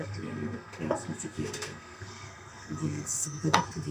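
A baking tray set down on a kitchen counter: a light knock about a second in and a sharp knock just before the end, with a voice talking quietly around it.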